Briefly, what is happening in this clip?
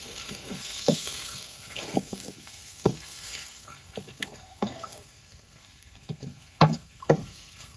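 A wooden spoon stirring goat tripe in a metal wok-style pan, scraping and knocking against the pan at irregular moments.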